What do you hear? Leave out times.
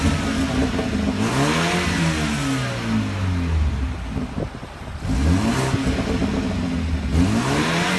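BMW 428i's turbocharged N20 four-cylinder engine revved repeatedly while parked, each blip rising and falling in pitch, with a steady idle in between. First it runs through the stock exhaust.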